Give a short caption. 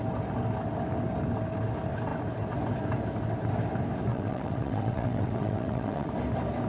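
Non-woven fabric roll cutting machine running steadily, its motor turning the mounted roll while it cuts to a set size.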